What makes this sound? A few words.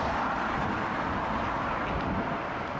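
helicopter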